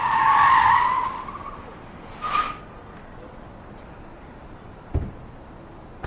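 Car tyres squealing for about a second and a half as the sedan swings round and stops, with a second short chirp about a second later. Two car doors then shut, about a second apart.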